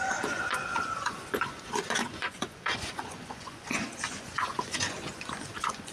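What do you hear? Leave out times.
Pig eating vegetable scraps from a metal bucket: steady, irregular chomping and smacking with many short crunching clicks.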